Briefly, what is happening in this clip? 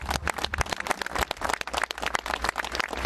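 A crowd applauding: many hands clapping in a dense, uneven stream of sharp claps, some close to the microphone.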